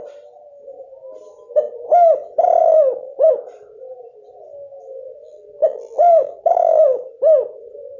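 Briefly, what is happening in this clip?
Female spotted dove (tekukur) cooing: three loud phrases of several arched notes each, with soft, low cooing between them. It is the female call used as a lure to set a male that has gone silent calling.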